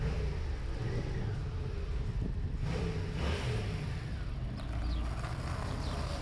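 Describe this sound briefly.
Motorcycle engine running as the bike rides in at low speed, the revs rising and falling.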